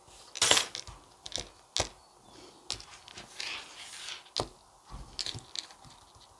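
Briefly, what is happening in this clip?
Paper-craft handling noises: scattered light clicks and taps from metal tweezers and card.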